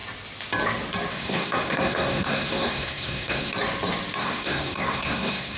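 Metal spatula stirring sliced onions, chopped garlic and green chillies frying in oil in a stainless steel kadai: frequent clicks and scrapes of the spatula on the steel pan over a light sizzle, starting about a second in.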